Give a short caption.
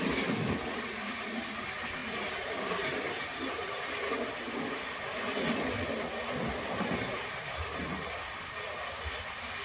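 Loud, steady running noise of a moving express train heard from an open coach doorway.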